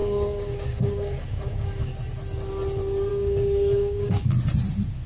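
Sharpie marker tip drawing swatches on paper, a faint steady squeak for about four seconds, then a few light knocks as the marker is handled.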